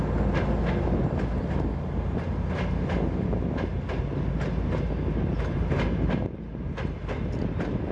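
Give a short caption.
A passenger train hauled by two 2M62 diesel locomotives passing.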